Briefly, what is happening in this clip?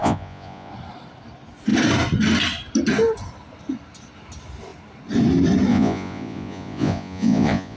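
Door of a Ram TRX pickup being opened and the cab entered: a few sharp latch clicks and knocks with short rustling bursts in between.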